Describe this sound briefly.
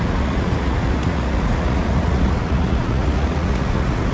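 Steady outdoor rushing noise with a low rumble beneath it and no single event standing out.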